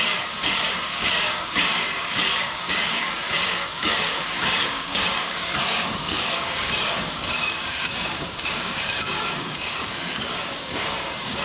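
LBSCR Stroudley Terrier 0-6-0 tank locomotive working slowly, its exhaust beating in an even rhythm of about two chuffs a second over a steady hiss of escaping steam. The beats grow a little fainter near the end.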